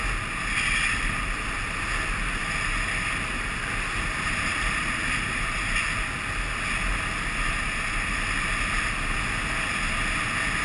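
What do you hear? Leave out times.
Air rushing past an onboard camera on an Easystar 2 RC plane in flight, with the plane's electric pusher motor and propeller running steadily underneath.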